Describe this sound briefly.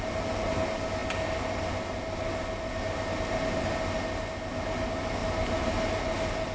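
Steady whir of a water-cooled direct-drive servo motor turning a steel roll on a test rig.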